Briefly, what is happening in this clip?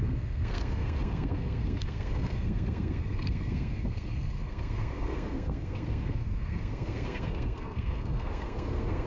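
Wind rumbling on the microphone of a camera on a mountain bike descending a dirt trail, with the tyres and bike rattling and clicking over bumps.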